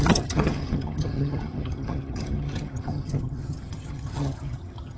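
Wind buffeting the microphone and water lapping against a small fishing boat's hull, over a steady low hum. There is a sharp knock just after the start.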